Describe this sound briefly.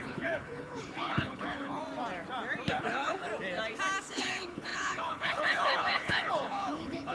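Overlapping voices of players and spectators calling and chattering at a soccer match, with a few short, sharp knocks in between.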